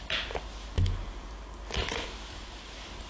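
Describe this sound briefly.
A rubber spatula scrapes thick pastry cream from a glass bowl and drops it into a plastic piping bag, with a few soft thunks.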